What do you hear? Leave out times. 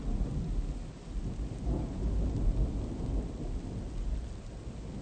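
Steady rain hissing on water and foliage.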